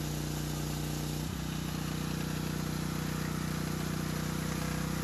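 Generac MegaForce 6500 portable generator's engine running steadily under an electric heater load, its pitch dipping briefly about one and a half seconds in.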